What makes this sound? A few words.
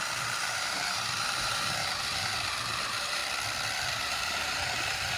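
toy motor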